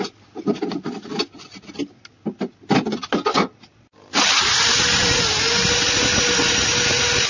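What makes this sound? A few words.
electric drill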